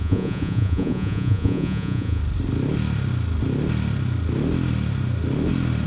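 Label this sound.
motorcycle exhaust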